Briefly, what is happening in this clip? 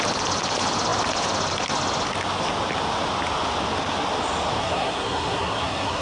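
Footsteps in espadrille wedge sandals on grass and gravel.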